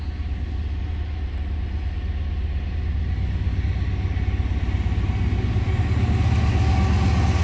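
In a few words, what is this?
freight train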